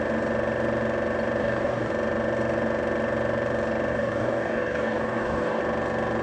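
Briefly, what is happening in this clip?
Film projector running.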